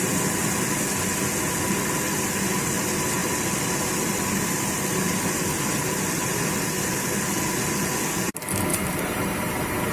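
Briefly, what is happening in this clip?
Ground pork sizzling as it is stir-fried in a metal pan, with a steady hum underneath and a few light clicks of a metal spatula against the pan.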